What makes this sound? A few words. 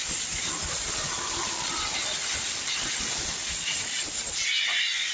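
demolition hammer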